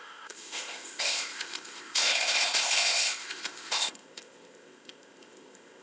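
Meat sizzling on a hot wire-mesh grill over a wood fire, with metal clinks against the grill, in loud hissing bursts that are strongest about one and a half to three seconds in, then falling away to a faint background with a few small crackles.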